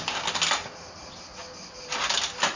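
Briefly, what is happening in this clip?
An empty plastic water bottle crinkling and clattering on terrace tiles as a puppy chews it and bats it about.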